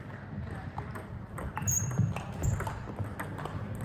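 Table tennis rally: the plastic ball clicking off rackets and the table in an irregular quick back-and-forth. About two seconds in comes the loudest hit, together with a short high squeak.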